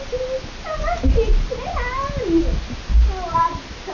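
A run of high, wavering meow-like calls, several in a row, with a few low thumps on the floor.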